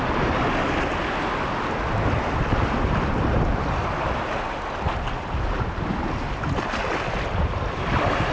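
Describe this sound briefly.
Wind buffeting the microphone over choppy sea, with the wash of waves.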